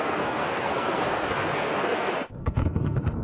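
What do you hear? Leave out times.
Wind buffeting the microphone.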